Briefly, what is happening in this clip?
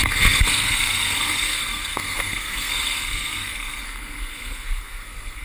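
Snowboard sliding over snow, a steady hiss with wind rumbling on the camera microphone.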